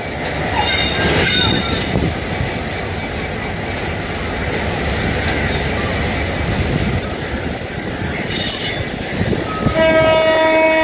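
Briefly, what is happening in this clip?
Horn of a Class M11 (EMD WDG-4D) diesel locomotive.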